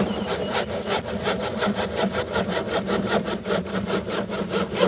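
Handsaw with a Japanese-style tooth set cutting through a wooden board in quick, even back-and-forth strokes, about four to five a second.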